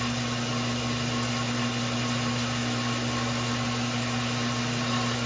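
Goulds well pump motor running with a steady electric hum as it builds water pressure toward the new pressure switch's 60 psi cut-out.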